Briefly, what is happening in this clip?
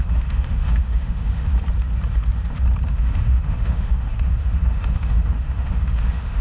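Off-road vehicle driving slowly over a rocky dirt trail, heard from inside the cab: a steady low rumble of engine and tyres on loose rock, with a few faint clicks and rattles.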